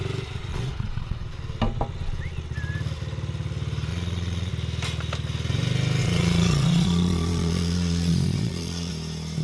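Small Honda dirt bike engine running at idle with a couple of sharp knocks, then revving up as the bike pulls away about five and a half seconds in, growing fainter as it rides off near the end.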